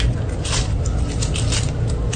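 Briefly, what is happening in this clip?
Clear slime being worked by hand, with an irregular run of small sticky clicks and pops as it is folded and squeezed, over a faint steady low hum.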